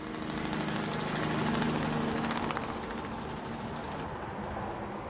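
Large truck driving past. Its engine note and road noise swell to a peak about one and a half seconds in, then ease off to a steadier, lower level.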